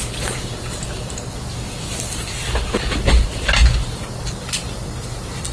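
Dogs and a person moving about at a cabin door: a few scattered light knocks and taps, the loudest about four seconds in, over a low steady hum.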